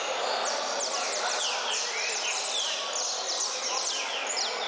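Saffron finches (canário-da-terra) singing: a dense, unbroken run of quick, high notes, each sliding downward, over a steady background hubbub.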